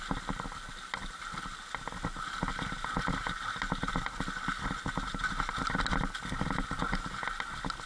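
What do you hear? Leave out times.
Mountain bike riding down a rough, muddy singletrack, with a steady run of scattered clicks, knocks and rattles as it jolts over the ground.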